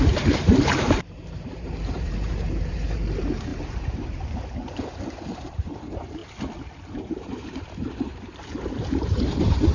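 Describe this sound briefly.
Water rushing and splashing through a turning steel-drum waterwheel in a shallow creek, with wind buffeting the microphone.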